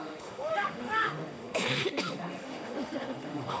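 A man's voice talking in short phrases, with a brief sharp noise a little under two seconds in.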